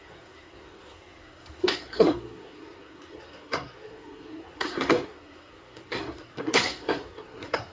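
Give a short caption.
Bottles and jars being set down and shifted on a refrigerator's door shelves: scattered knocks and clinks.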